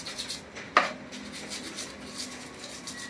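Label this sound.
scrubbing brush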